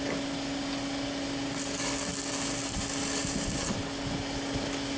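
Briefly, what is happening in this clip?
Stick (arc) welding.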